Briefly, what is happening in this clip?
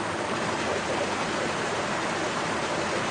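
A steady, even rushing hiss with no rhythm or change.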